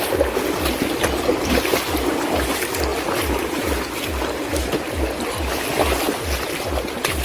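Fast, shallow muddy river rushing over rocks, with feet splashing as people wade through it. Under the water noise runs a steady series of low thumps, about two to three a second.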